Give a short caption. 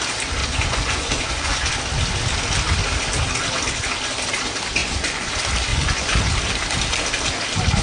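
Black plastic pond liner rustling and crinkling as it is pulled and tucked over a wooden bed frame, a continuous crackly rustle with many small crackles.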